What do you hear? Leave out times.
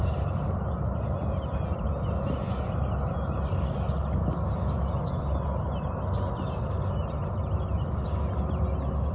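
Footsteps of a person walking outdoors, under a steady low wind rumble on the microphone, with faint bird chirps now and then.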